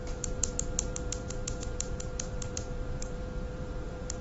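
Small tactile push button on a Lost Vape Quest mod's mainboard clicked rapidly, about six presses a second for some two and a half seconds, then once more and twice near the end, stepping the LCD backlight brightness up to 50%. A faint steady tone runs underneath.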